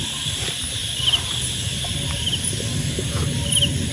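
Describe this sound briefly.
Outdoor ambience: a low steady rumble.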